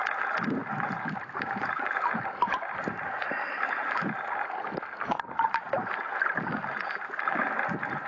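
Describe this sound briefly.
Muffled water noise picked up by a camera held just under the sea surface while snorkelling: steady gurgling and sloshing.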